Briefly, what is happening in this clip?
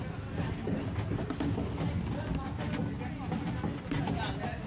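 Wind rumbling on the microphone, with light clicks and scrapes of a knife against a plastic plate as small whole fish are scored. Voices in the background.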